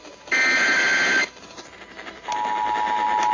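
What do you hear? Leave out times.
Emergency Alert System signal playing through a portable emergency radio's speaker.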